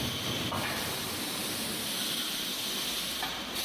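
Automatic wire mesh welding and cutting line running: a steady machine noise with a hiss, and a short thump right at the start.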